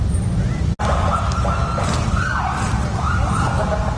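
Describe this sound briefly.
Police motorcycle sirens over a low rumble of engines.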